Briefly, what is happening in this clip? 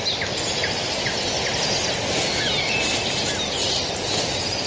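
Outdoor evening ambience: birds chirping and calling again and again over a steady background hiss.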